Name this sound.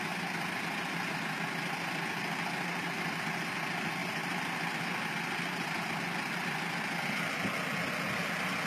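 tractor engine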